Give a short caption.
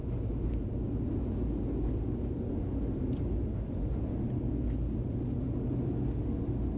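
Steady low rumble of a moving train heard from inside an executive-class passenger coach, the wheels running on the rails, with a few faint clicks.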